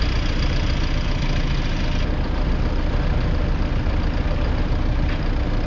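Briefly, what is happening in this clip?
Vehicle engine running steadily, a continuous low drone with no change in speed.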